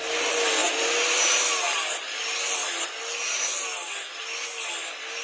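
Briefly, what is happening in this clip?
Wooden knife-handle scales rubbing against a steel blank while a felt-tip marker scratches on them, over a steady hiss.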